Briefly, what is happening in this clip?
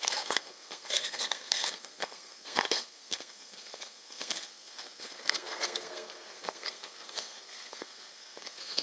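Origami paper being folded and creased by hand close to the microphone: irregular rustling and crinkling with many small taps and clicks.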